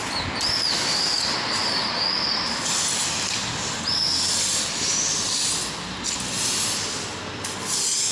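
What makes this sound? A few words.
water hose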